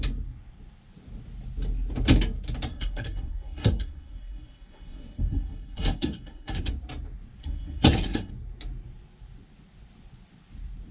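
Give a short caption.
Irregular metallic clicks, clinks and knocks of tools and pipe fittings being handled and worked, over low thuds.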